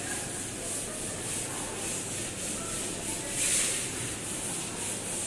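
A cloth rubbing chalk off a blackboard in repeated wiping strokes, one of them louder about three and a half seconds in.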